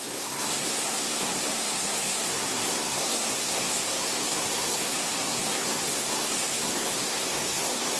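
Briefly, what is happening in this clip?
Bigăr Waterfall: water spilling in thin curtains over a moss-covered rock dome into the river below, a steady rush of falling water.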